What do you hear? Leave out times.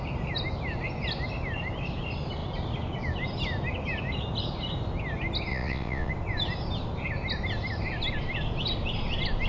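Many small birds chirping and chattering together in quick, overlapping high notes, some repeated in rapid runs, over a steady low background rumble.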